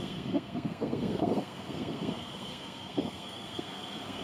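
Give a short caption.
Airbus A320 airliner on final approach.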